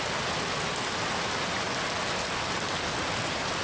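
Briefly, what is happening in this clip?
Steady rain falling, an even hiss of rain with a few scattered drop ticks, from a rain-and-thunder ambience recording laid over the video.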